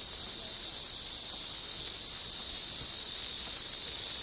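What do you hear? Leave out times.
Dense chorus of 17-year periodical cicadas, Magicicada cassini of Brood IV: a steady, high-pitched buzzing drone without a break, swelling and easing slightly in level.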